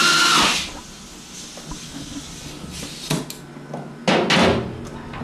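A power tool running with a steady whine cuts off under half a second in, followed by scattered clanks and knocks of tools on the engine, the loudest a short noisy burst about four seconds in.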